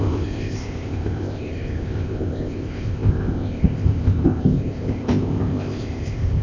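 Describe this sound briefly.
Double-stack intermodal well cars rolling past close by: a steady rumble of steel wheels on rail with clickety-clack over the rail joints.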